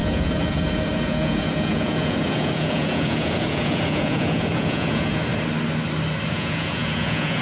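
Immersive light-show soundtrack playing through the hall's speakers: a steady rushing noise with low held drone tones beneath it, easing a little in the second half.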